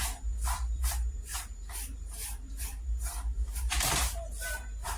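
A spoon stirring coconut flour and cranberries in a metal bowl: a rhythmic run of short scraping strokes, about three a second, with one louder scrape about four seconds in. A steady low hum underneath.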